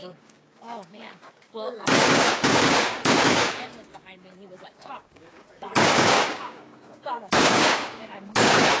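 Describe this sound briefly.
Semi-automatic rifle fired in quick strings of two to four shots.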